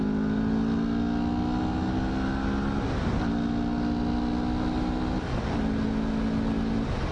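CFMOTO 650NK parallel-twin motorcycle accelerating, its engine note rising and broken twice, about three and five and a half seconds in, as it shifts up. After about seven seconds the engine note fades under steady wind rush on the microphone.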